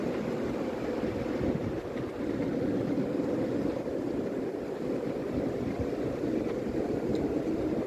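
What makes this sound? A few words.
skateboard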